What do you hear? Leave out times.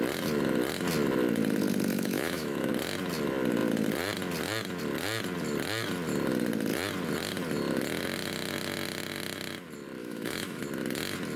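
Two-stroke brush cutter engine with an expansion-chamber exhaust and a pod air filter.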